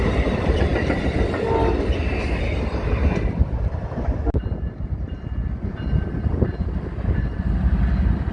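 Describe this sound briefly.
A CSX diesel freight train and an Amtrak diesel passenger train passing at close range: a loud, steady low rumble of locomotive engines and rolling wheels.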